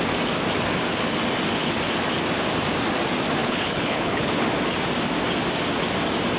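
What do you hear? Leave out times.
Processing machinery in an oil palm mill running steadily: conveyors and a turning shaft working palm fruit bunches. It makes a dense, even mechanical din with a strong high hiss and a faint steady hum.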